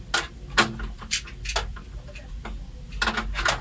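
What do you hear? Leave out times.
Irregular clicks, taps and light clatter of hand work on solar battery wiring: tools and hardware being handled over a low hum.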